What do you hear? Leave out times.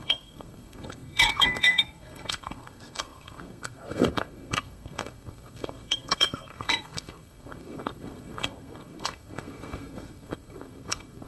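Close-up crunching and chewing of a mouthful of sesame seeds with passion fruit pulp, as a quick irregular stream of small crisp cracks.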